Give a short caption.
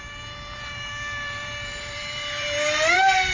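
Electric motor of a scratch-built RC F-18 foam jet flying overhead.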